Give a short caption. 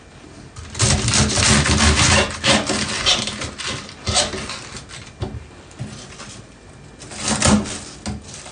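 Kitchen knife shredding a cabbage wedge on a wooden cutting board, in several short runs of quick cuts.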